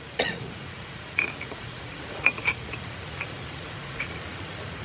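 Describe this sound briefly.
Cups and utensils clinking lightly.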